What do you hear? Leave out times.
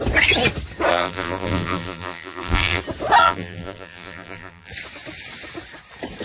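Red junglefowl rooster clucking repeatedly.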